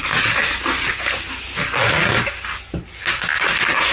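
A latex modelling balloon squeaking and rubbing under the hands as it is stretched and twisted, in uneven scratchy spells that grow denser about two seconds in and again after three seconds.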